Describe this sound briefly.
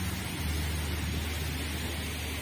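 Waterfall.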